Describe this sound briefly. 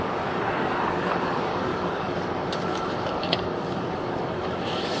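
Steady rushing of a fire hose spraying water onto a burning car, the water hissing into steam.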